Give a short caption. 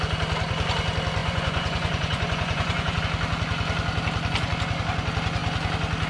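Kubota two-wheel hand tractor's single-cylinder diesel engine running steadily under load as it plows through a flooded rice paddy.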